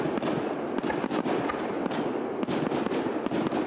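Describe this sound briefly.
Fireworks display of aerial shells bursting.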